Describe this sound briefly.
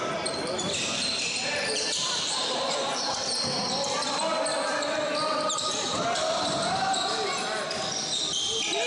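Basketball being dribbled on a wooden sports-hall floor during a game, with players and spectators calling out and the hall echoing.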